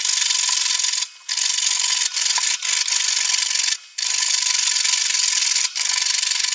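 Carrot being grated on a metal box grater: a steady, rapid rasping scrape, broken by short pauses about one and a half, four and six seconds in.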